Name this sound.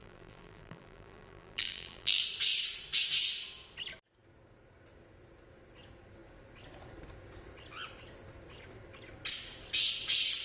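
parrot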